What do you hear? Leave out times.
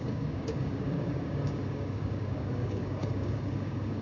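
Steady low hum of a large glass-roofed indoor hall.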